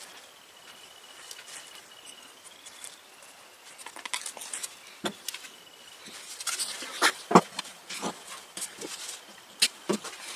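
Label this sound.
handling noise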